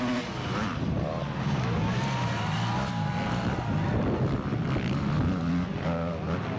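Motocross motorcycle engines revving hard on the track, the pitch rising and falling with the throttle.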